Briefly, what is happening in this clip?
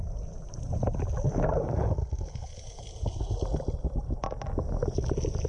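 Lake water picked up by a camera held underwater.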